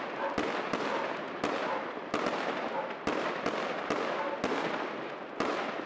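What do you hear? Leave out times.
Fireworks display.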